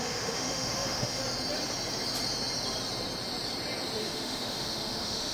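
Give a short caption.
A Great Western Railway Intercity Express Train rolling slowly along the platform, its wheels and underfloor equipment making a steady rumble.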